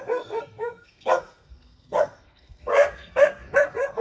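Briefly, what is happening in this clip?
Several dogs barking at strangers, territorial guard barking.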